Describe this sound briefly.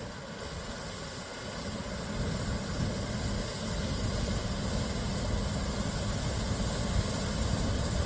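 Gleaner S96 combine harvesting, its six-cylinder 8.4-litre twin-turbo diesel and threshing machinery making a steady heavy drone with a high whine.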